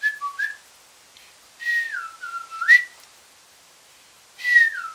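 A person whistling: a few short notes, then a longer whistle that slides down in pitch and jumps back up, and near the end another whistle sliding down.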